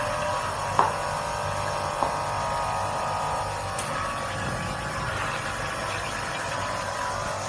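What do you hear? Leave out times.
Steady electrical hum of a running hydrafacial skin-care machine, with a few light clicks.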